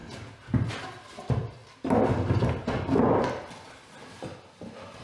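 Wooden legs of a homemade collapsible sawhorse knocking and scraping against its wooden base as a leg is moved into place: a few sharp knocks, then two louder wooden clatters about halfway through.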